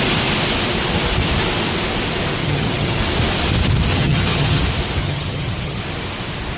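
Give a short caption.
Steady rain falling on a street and lawns, a constant hiss.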